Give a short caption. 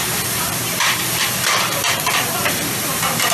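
Meat, shrimp and vegetables sizzling on a large steel flat-top Mongolian barbecue griddle, with the sharp clack and scrape of metal spatulas on the steel several times.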